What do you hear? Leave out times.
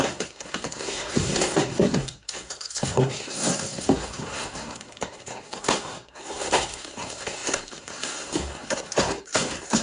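Plastic wrap and bags crinkling and rustling, with many irregular clicks and scrapes, as accessories wrapped in plastic are worked loose from a styrofoam packing insert.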